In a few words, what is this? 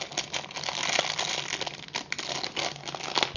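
plastic bag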